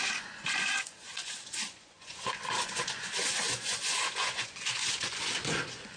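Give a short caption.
Paper and packaging rustling and crinkling as a rolled poster is unwrapped and unrolled.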